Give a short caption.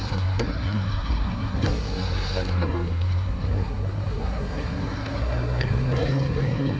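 Wind buffeting the microphone of a bicycle-mounted camera while riding, with tyre and road noise from the bicycles and passing street traffic; the wind rumble rises and falls without a break.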